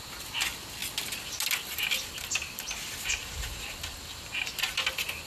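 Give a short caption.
Thin bamboo strips being split and woven by hand into a fish trap, giving irregular light clicks, ticks and scrapes as the strips flex and knock against each other.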